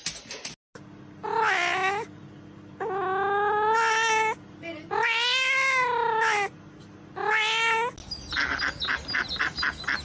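A cat meowing in four long, drawn-out yowls that rise and fall in pitch. Near the end a mallard duck quacks rapidly, about five quacks a second.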